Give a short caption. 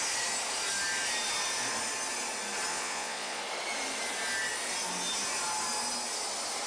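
Portable table saw running steadily as a long trim board is fed through it, ripping it lengthwise into narrow 3/4-inch strips.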